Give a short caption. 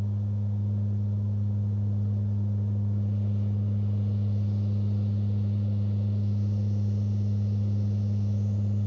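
C-130 Hercules turboprop engines and propellers droning steadily, heard inside the aircraft's cabin.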